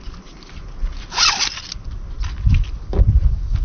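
Webbing strap pulled quickly through a RollerCam cam buckle to undo it: one short zipping rasp about one and a half seconds in, followed by a few low thumps from handling.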